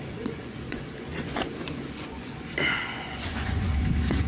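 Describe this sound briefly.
Hand scraping and pulling loose soil out of a small dug hole.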